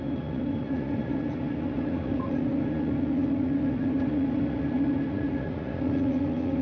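Tracked farm tractor running steadily under load while pulling a planter, heard inside the cab as a constant droning hum with a steady whine.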